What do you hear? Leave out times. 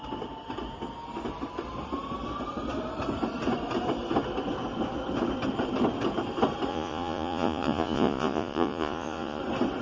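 New York City Subway R160B train with Siemens propulsion running on the rails.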